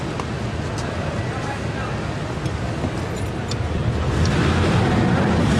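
SUV engine idling smoothly with a steady low rumble, growing louder from about four seconds in.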